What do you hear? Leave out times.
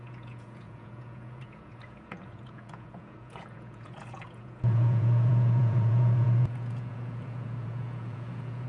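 A pot of maesaengi seaweed soup bubbling on the stove, with water sounds over a steady low hum.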